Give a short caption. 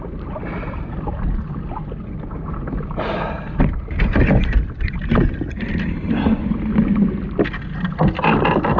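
Water splashing and sloshing around a fishing kayak, with irregular knocks and clatter against the hull and gear.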